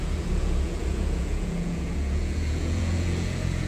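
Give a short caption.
Steady low background rumble, without clicks or knocks.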